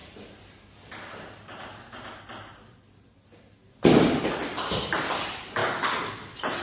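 Table tennis serve and rally: the ball clicks rapidly off the bats and the table, starting sharply about four seconds in after a few faint taps and a short lull.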